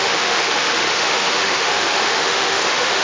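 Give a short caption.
Steady rushing noise with a faint underlying hum.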